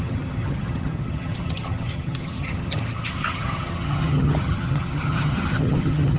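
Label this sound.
motor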